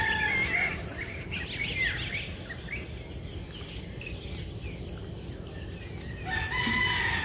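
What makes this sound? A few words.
rooster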